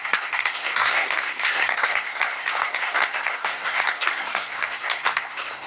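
Audience applauding, many hands clapping, thinning a little near the end.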